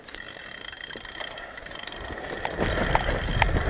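Mountain bike coasting fast down a rough dirt trail, getting louder as it picks up speed, with a steady high buzz and sharp clatters and knocks as it rattles over bumps. From about halfway, low wind rumble on the microphone builds up.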